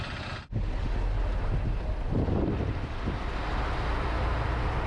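Wind buffeting the microphone over the low rumble of a moving vehicle, a steady loud noise that drops out briefly just under a second in and comes back louder.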